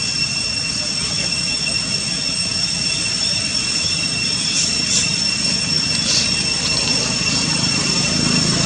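Steady outdoor background rumble and hiss, growing louder toward the end, with two steady high-pitched tones and a few faint short chirps about halfway through.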